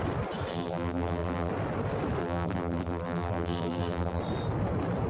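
Wind buffeting the microphone over the engine and road noise of a motorcycle riding at speed: a loud, steady rush with a gusty, rumbling low end.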